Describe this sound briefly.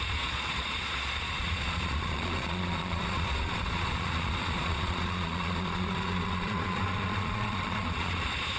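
Suzuki sport motorcycle ridden at high speed on a motorway, about 156 km/h: a steady rush of wind noise with the engine running underneath, its note rising gently several times as the bike pulls.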